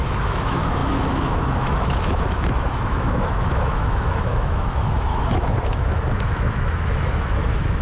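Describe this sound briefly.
Wind rushing over a camera microphone on a moving bicycle, a steady low rumble, with road traffic passing and a few faint clicks.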